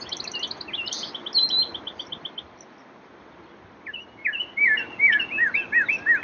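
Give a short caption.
Several songbirds singing together in a dawn chorus: repeated short down-slurred chirps mixed with fast high trills, over a faint steady background noise.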